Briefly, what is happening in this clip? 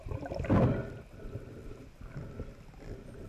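Muffled rushing and gurgling water heard through an underwater camera housing.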